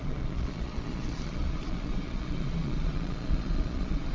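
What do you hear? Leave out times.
Jeep's engine and tyre noise heard from inside the cabin while driving at low speed: a steady low hum with a few faint clicks.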